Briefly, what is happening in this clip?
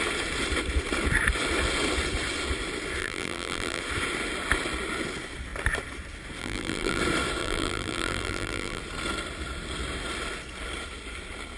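Snowboards sliding and carving on packed snow.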